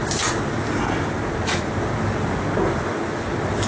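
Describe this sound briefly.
Tape being peeled off a pencil and small grip pieces handled.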